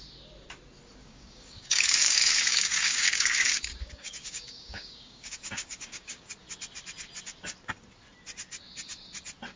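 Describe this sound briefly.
Aerosol can of high-temperature heat-resistant paint spraying with a hiss.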